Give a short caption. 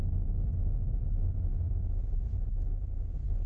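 Car driving, heard from inside the cabin.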